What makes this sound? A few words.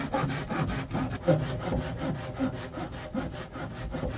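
hand saw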